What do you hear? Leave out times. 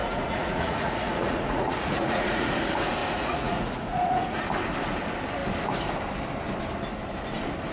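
Container freight train hauled by an EWS Class 66 diesel-electric locomotive rolling past.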